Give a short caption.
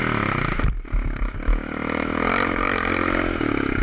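Off-road vehicle engine heard from a rider's helmet camera, its pitch rising and falling repeatedly as the rider accelerates, shifts and backs off over a dirt track, over a steady rush of noise. A few sharp knocks and clatters come through along the way.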